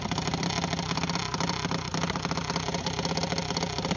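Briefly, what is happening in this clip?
Junior dragster's single-cylinder engine running steadily at idle.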